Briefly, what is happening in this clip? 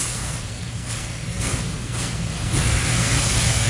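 Industrial fiber laser cutter cutting sheet metal.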